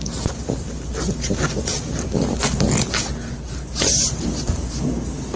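French bulldog puppy wrestling a plush heart toy: irregular scratchy rustling of the fabric and scuffing of paws on carpet, loudest about four seconds in.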